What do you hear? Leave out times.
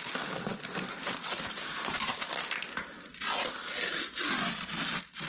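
Plastic packing material, bubble wrap and foam sheet, being handled and crumpled by hand: continuous crinkling and rustling.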